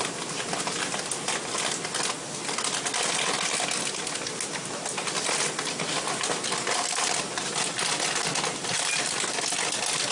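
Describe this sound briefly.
A cat rummaging inside a kitchen wall cabinet: irregular rustling, scratching and light knocking, coming in louder bursts several times.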